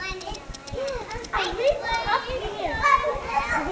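Young children's voices, chattering and calling out while they play.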